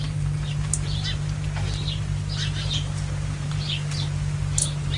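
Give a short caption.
Small birds chirping: many short, high calls and chips scattered irregularly, over a steady low hum.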